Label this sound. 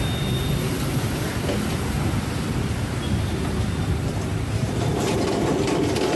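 trolley wheels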